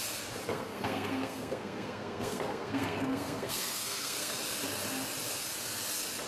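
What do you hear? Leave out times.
Automatic sachet packaging machines running.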